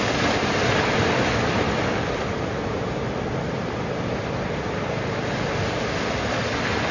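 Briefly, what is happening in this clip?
Large ocean waves breaking in heavy surf.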